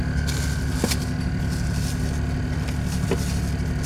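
A boat engine running steadily at one pitch, a constant motor hum. A few light clicks and rustles come from handling a fish over a plastic bag.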